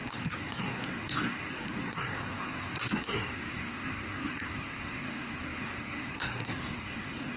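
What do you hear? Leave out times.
About a dozen short, sharp clicks in irregular groups, some in quick pairs, over a faint steady background hiss.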